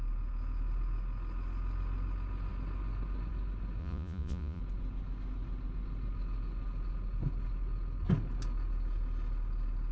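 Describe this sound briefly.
Chenglong truck's diesel engine running steadily as the truck drives, heard from inside the cab.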